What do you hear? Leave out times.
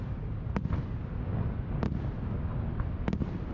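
Fireworks display.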